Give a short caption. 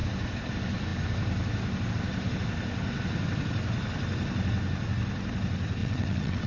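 CH-47 Chinook tandem-rotor helicopter running on the ground: a loud, steady low rotor and engine drone with a faint turbine whine that rises slightly.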